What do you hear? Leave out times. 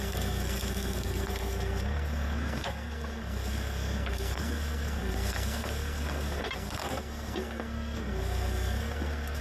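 Case 580 backhoe engine running steadily while its bucket digs and pulls through brush and roots.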